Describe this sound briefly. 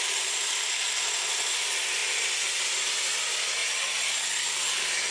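A slow-running belt grinder with a coarse abrasive belt grinding the steel edge of a Hultafors axe head.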